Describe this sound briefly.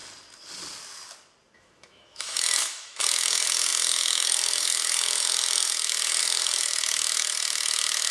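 Power tool working on the Peugeot 205 GTI rear beam axle during disassembly: a few short bursts.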